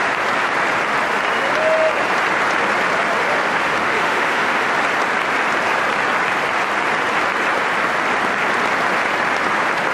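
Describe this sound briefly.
A large audience giving sustained, steady applause in a big hall, a standing ovation, with a few faint voices rising out of the crowd now and then.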